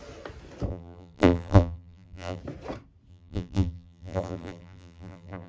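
Apple product packaging handled on a desk: the cardboard iPad Air and Apple Pencil boxes and a paper shopping bag rustling and being set down, with sharp knocks, the loudest two close together about one and a half seconds in and two more about three and a half seconds in.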